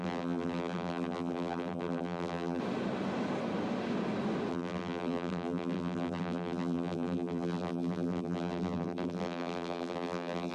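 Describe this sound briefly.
Long string of coal hopper cars rolling past on a curve: a steady rumble of steel wheels on the rails.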